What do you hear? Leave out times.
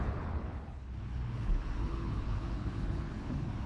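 Loaded logging truck's diesel engine pulling hard as it comes up and passes, its engine note dropping and rising in steps through several gear changes.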